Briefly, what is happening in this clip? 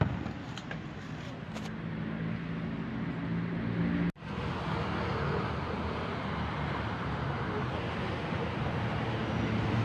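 Steady street and traffic noise from passing vehicles.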